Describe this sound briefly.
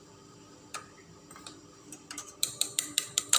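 Metal fork beating raw eggs in a plastic bowl.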